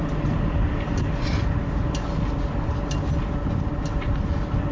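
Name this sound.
machinery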